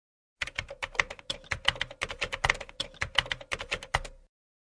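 Rapid typing on a keyboard: a run of quick, irregular keystroke clicks lasting about four seconds, with a faint steady hum beneath. It starts about half a second in and stops abruptly.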